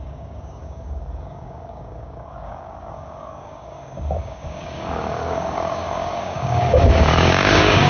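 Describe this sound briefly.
Several sport motorcycles revving and accelerating as they ride closer.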